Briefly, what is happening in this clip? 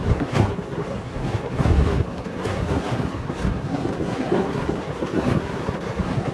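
Wind buffeting the microphone in uneven gusts over a choppy sea, with waves washing beneath it.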